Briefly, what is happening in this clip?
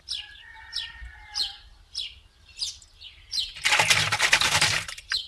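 Water splashing and sloshing in loud bursts.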